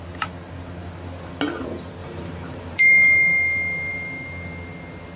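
Two mouse-click sounds, then a single bright bell ding that rings out and fades over about two seconds, as in a subscribe-button notification effect, over a low steady hum.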